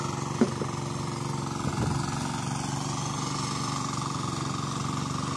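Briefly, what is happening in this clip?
Turtle-type tiller's Yamma 12 hp single-cylinder diesel engine running steadily under load as it churns through deep paddy mud.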